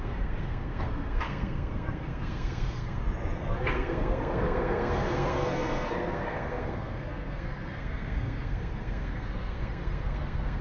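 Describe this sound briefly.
City street traffic: a steady rumble of passing vehicles.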